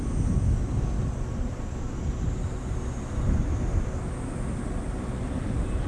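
Low, steady rumble of a distant Boeing 777-200ER airliner's jet engines as it flies its approach to land.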